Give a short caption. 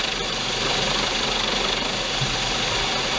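Coast Guard MH-65 Dolphin helicopter hovering low overhead during a basket hoist: a steady turbine whine over rotor noise, with the rotor downwash buffeting the microphone.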